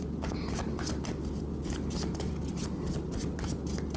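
A deck of tarot cards being shuffled by hand: a quick, continuous run of soft card clicks and slaps.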